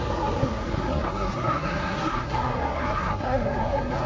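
Honda sport bike's engine running at highway speed under heavy wind rush. Its pitch steps up about a second in and again a second later, then eases down near the end.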